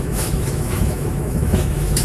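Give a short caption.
Steady low rumble of a local passenger train running slowly, heard from inside the carriage, with a few sharp clicks from the wheels and coach.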